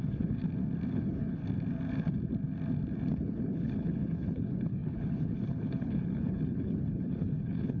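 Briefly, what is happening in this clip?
Low, steady rumble of wind buffeting the microphone, mixed with the tyre noise of a folding bike rolling along a paved road.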